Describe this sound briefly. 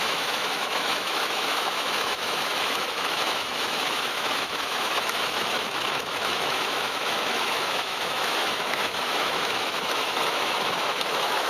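Heavy rain pelting a car's roof and windshield, heard from inside the moving car: a steady, dense hiss.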